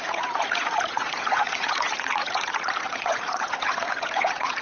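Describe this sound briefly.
A small creek trickling and gurgling over rocks.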